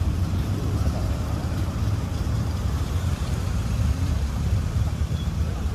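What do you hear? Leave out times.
Steady low rumble of motorcycle and vehicle engines with road traffic.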